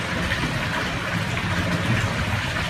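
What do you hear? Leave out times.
Steady trickle and splash of running water from a backyard swimming pool, with a faint low hum underneath.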